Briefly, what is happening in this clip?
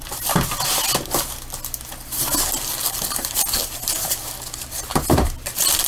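Clear plastic shrink-wrap being torn and crinkled off a sealed box of trading cards, loudest in two stretches, with scattered clicks and taps of the box and cards being handled.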